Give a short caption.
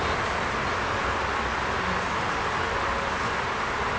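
Steady hum of many Saskatraz honeybees flying around an opened hive.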